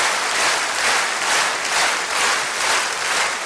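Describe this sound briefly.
Large theatre audience applauding.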